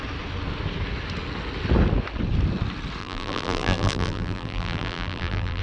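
Mountain bike rolling fast down a dirt and gravel trail: wind rushing over the microphone, with the tyres and frame rumbling and rattling over the rough ground. Louder jolts come about two seconds in and near the end.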